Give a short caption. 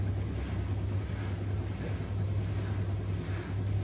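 Front-loading washing machine in a wash cycle, its drum tumbling wet laundry so that water sloshes in soft, evenly repeating swishes over a steady low hum.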